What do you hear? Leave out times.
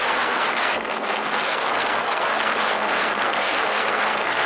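A vehicle engine running at a steady cruising speed.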